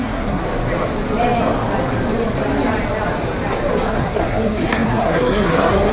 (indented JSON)
{
  "title": "National Taiwan University Hospital - Hospital",
  "date": "2012-10-09 16:06:00",
  "latitude": "25.04",
  "longitude": "121.52",
  "altitude": "33",
  "timezone": "Asia/Taipei"
}